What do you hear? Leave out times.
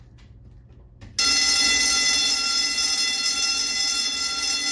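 Simplex electric fire alarm bell ringing continuously and very loudly, measured at 116.5 decibels at ten feet.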